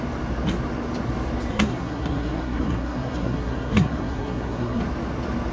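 Steady low outdoor background hum, like distant traffic or a running air-conditioning unit, with a few faint scattered clicks.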